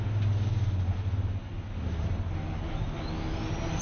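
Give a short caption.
Turbocharged Mazda 13B rotary engine of an RX-8 race car running hard on track. Its pitch climbs under acceleration and drops back sharply at each gear change or lift, several times over.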